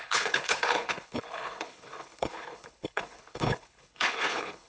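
Hammer tapping the aluminum drive-end housing of a Mitsuba starter motor to knock it off the magnet housing, a quick run of sharp taps in the first second. Quieter scraping of metal parts follows as the housing comes apart, then a louder clatter a little after four seconds.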